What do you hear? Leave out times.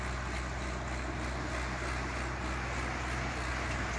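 Diesel tractor engines running hard and steady under full load as two tractors pull against each other in a tug-of-war, with a constant low engine drone.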